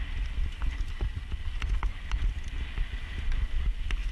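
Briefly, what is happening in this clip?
Mountain bike ridden fast down a loose dirt trail, heard from a camera mounted on the bike: heavy wind buffeting on the microphone and tyre rumble on dirt, broken by frequent sharp clacks and rattles as the bike hits bumps and roots.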